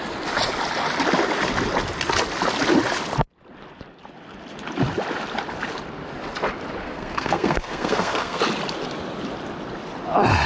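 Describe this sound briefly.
River water rushing and splashing close to the camera while a hooked sockeye salmon is fought in.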